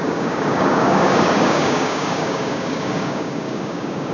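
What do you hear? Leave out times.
Ocean surf breaking and washing up onto a sandy beach.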